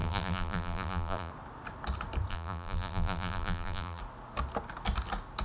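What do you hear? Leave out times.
Typing on a computer keyboard.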